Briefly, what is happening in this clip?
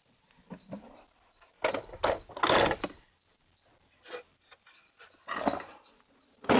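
Plastic clunks and knocks from a vacuum cleaner's housing being handled and its cover opened and shut.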